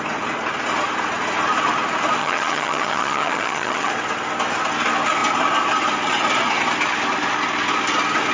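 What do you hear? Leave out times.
Single-cylinder 8 hp diesel engine running steadily under load, driving an areca nut cracking machine, with the clatter of nuts being cracked in the drum.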